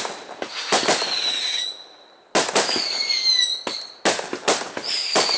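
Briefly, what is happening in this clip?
Fireworks firing a rapid run of shots, each with a short shrill whistle that drops in pitch.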